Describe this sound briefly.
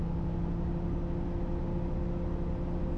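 Semi-truck diesel engine heard from inside the cab, held at raised RPM and running steadily with a constant hum while the air compressor builds air-brake pressure toward governor cutoff.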